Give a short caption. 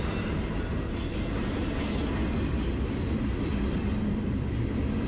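Double-stack intermodal freight cars rolling past close by: a steady, loud rumble of steel wheels on rail, with a few sharp clicks from wheels crossing rail joints.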